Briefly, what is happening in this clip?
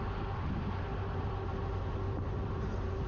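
Wind rushing over the camera microphone and tyre noise from a road bicycle descending at about 30 mph, a steady loud rush with a constant hum under it.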